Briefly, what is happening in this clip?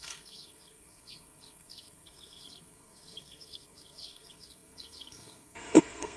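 Small birds chirping in woodland: many short, high notes in quick clusters.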